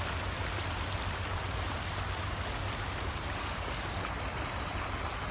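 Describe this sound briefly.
Rain-swollen stormwater runoff rushing in a shallow stream over leaf-littered ground, a steady, even rush of water.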